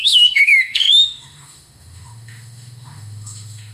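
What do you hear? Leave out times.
Oriental magpie-robin of the white-bellied kacer poci form singing in four loud bursts of quick, rapidly rising and falling phrases.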